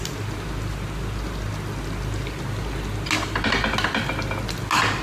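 Light clinks and scrapes of a serving spoon against the pan and plate while stew is dished out: a few faint clicks about half a second in, a quick cluster of clinks a little before the end, then one sharper clink near the end, over a steady low hum.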